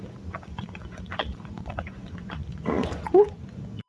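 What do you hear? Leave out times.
Close-up chewing of chewy tapioca-flour meatballs, with many small wet mouth clicks.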